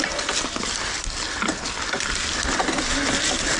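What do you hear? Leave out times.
Mountain bike rolling over a rough trail.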